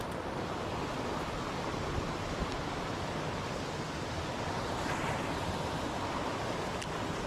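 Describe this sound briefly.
Creek water rushing steadily over a rocky bar, an even, unbroken rush, with a few faint ticks now and then.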